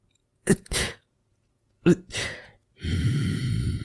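A man's voice making non-speech sounds: two short, sharp bursts of breath about a second and a half apart, then a held vocal sound about a second long near the end.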